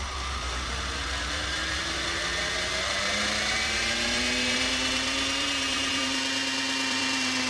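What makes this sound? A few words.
electric motor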